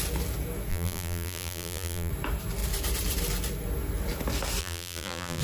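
Ground coffee poured from a paper bag into the paper filter of a drip coffee maker: a soft rustle and patter of the grounds and bag. Near the end there is a louder, brief rustle with a low knock as the bag is handled.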